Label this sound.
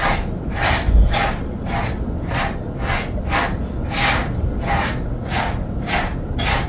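grooming brush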